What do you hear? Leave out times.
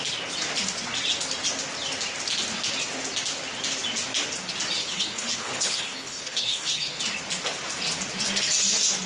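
Steady rain, a dense patter of drops on leaves and hard surfaces.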